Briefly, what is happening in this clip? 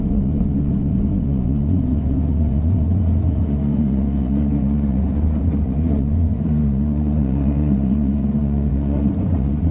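Motorcycle engine running with a steady low rumble.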